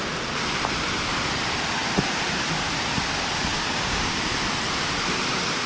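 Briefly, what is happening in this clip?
Waterfall and the creek below it rushing: a steady, even hiss of falling and flowing water.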